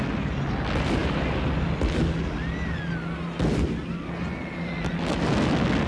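Air-raid bombing sounds: a series of explosions at irregular intervals over a rumbling backdrop, with a whistle that rises and then falls in pitch between the blasts.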